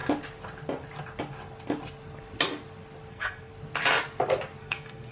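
Scattered small metal clicks and taps from a screwdriver working a Phillips screw in the side of a metal mini-PC case, then from the screwdriver and small loose parts being handled on the desk, with a louder cluster of clicks about four seconds in.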